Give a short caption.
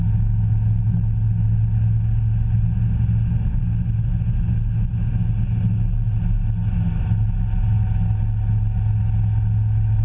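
Engine of a moving road vehicle running steadily over a constant low rumble of wind and road noise.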